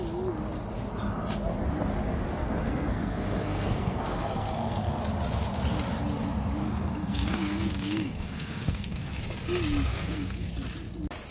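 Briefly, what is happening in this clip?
Lamb kabobs sizzling over a charcoal grill, with the coals and dripping fat crackling and popping.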